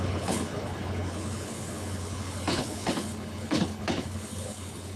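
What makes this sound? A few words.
diesel train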